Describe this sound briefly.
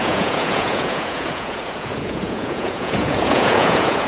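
Ocean surf washing up a beach: a steady rush of breaking water.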